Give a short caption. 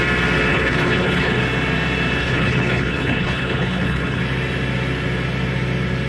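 Tractor engine running steadily as it climbs a steep meadow towing a manure-spreader trailer, slowly growing fainter as it moves away.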